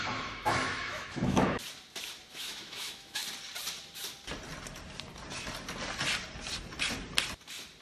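Gloved hands rubbing and patting pleated screen mesh on a workbench: a run of short, irregular rustles and soft taps.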